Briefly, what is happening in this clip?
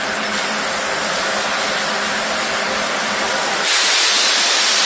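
Steady machinery drone of a Colosio aluminium die-casting machine, with several steady hum tones.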